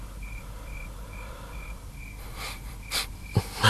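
Cricket chirping steadily, about two short high chirps a second. A few sharp knocks come in the last second and a half.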